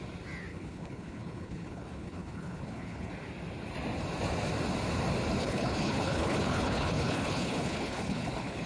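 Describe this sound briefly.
Sea waves breaking and washing up a sandy beach.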